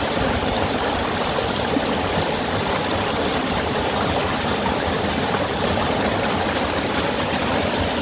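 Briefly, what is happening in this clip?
Mountain-valley stream flowing steadily.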